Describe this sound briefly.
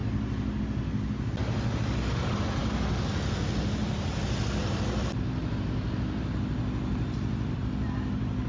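A motor vehicle engine running steadily nearby, a continuous low hum.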